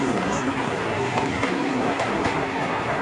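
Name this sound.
steam train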